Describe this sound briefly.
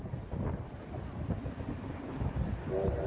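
Steam train running with a rumble of wheels and rails that grows louder, heard from a carriage window.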